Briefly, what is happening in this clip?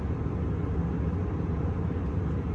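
Steady, low cabin noise inside an Airbus A319 in flight: the even drone of its jet engines and the airflow over the fuselage, heard through the cabin.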